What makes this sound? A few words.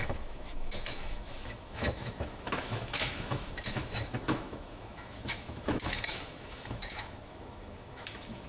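wrench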